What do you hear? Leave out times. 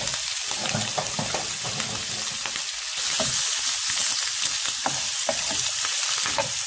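Sliced duck breast sizzling steadily as it fries in oil in a pan, with a wooden spoon knocking and scraping against the pan now and then as the slices are stirred.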